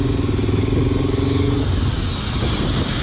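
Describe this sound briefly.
Onboard sound of a Suzuki DR-Z400SM supermoto being ridden: its single-cylinder four-stroke engine running steadily under way.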